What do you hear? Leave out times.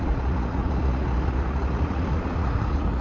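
City street traffic with heavy vehicles such as trucks and buses running, a steady low rumble throughout.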